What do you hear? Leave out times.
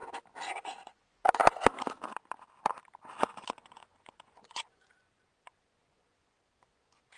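Handling noise close to the microphone: irregular clicks, taps and rustling as things are moved about.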